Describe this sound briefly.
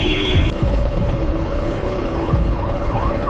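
Road and engine noise inside a moving car's cabin.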